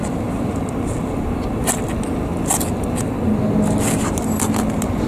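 Ferrocerium fire-starter rod, a 4 mm Seria 100-yen rod, struck with a metal scraper: two sharp scrapes about a second apart, then a few fainter ones. The sparks land on char cloth, which catches as glowing embers.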